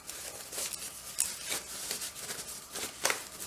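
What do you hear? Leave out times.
Thin white packaging wrapper crinkling and rustling in the hands as a smart wall switch is slid out of it, in a string of short crackles.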